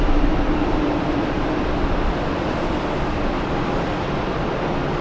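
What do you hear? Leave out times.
Airbus A340 airliner's four jet engines at approach power as it descends to land: a steady rushing jet noise with a low hum underneath.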